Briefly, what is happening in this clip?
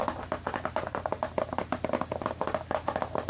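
Long fingernails tapping on a cardboard tea box, many quick sharp taps.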